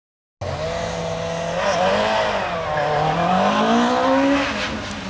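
Peugeot 106 hillclimb car's engine at full effort through the bends, cutting in suddenly about half a second in. The revs rise and fall with the gear changes, climb to a peak, then drop and hold steady near the end.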